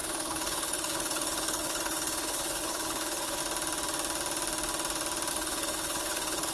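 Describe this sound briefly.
Home-movie film projector running: a steady motor hum and mechanical whir.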